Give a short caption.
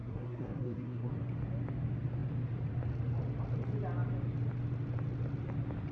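A steady low hum.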